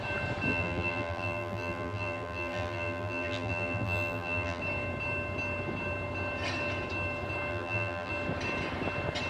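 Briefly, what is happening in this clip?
Railway work train with an electromagnet crane, reclaiming scrap iron along the track: a steady high-pitched whine made of several tones runs throughout, over a low rumble and faint regular ticking.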